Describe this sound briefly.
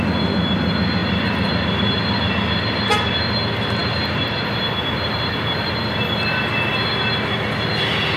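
Freight trains rolling slowly over steel railway bridges: a steady rumble of diesel locomotive engines and wheels.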